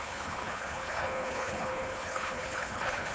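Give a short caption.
Professional steam cleaner running, its nozzle jetting steam into a fabric seat with a steady hiss over a constant whine.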